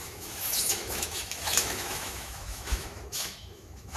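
Plastic vacuum-bag film rustling and crinkling in short, irregular bursts as it is handled and pulled over a polystyrene foam plug.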